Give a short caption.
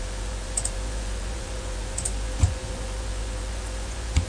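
Several scattered single clicks of a computer mouse, over a steady low electrical hum.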